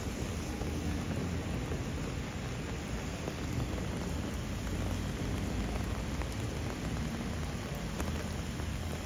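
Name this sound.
rain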